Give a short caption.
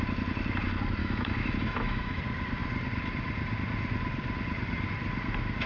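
Motorcycle engine running at low speed, heard close up from the bike's own mounted camera.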